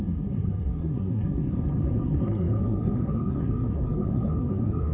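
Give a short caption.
Cabin noise of a Volaris Airbus A320-family jet rolling on the ground, heard from a window seat over the wing: a steady engine rumble with a constant high whine.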